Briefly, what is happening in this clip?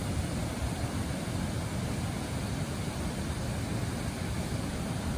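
Steady rush of Russell Falls, a tiered waterfall, pouring onto the rocky creek below it.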